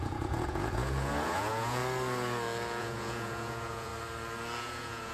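2021 Yamaha SXVenom snowmobile's two-stroke engine revving up about half a second in as the sled pulls away. It then runs at a steady pitch and slowly fades as the sled rides off.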